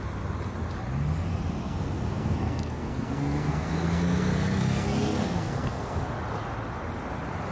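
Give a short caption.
Street traffic.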